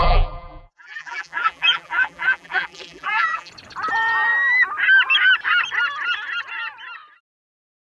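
A loud, short, rough animal call, then a run of bird calls: evenly spaced at about three a second at first, then crowding and overlapping before they end about seven seconds in.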